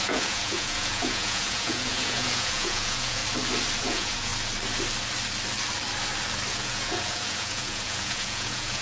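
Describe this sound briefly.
Chopped okra sizzling in oil in a frying pan while a wooden spatula stirs it.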